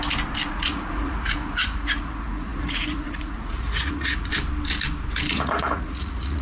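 Light metallic clicks, taps and scrapes of a Fitzbrick bricklaying clamp being adjusted by hand, as its screw is put back in and turned tight with a penny.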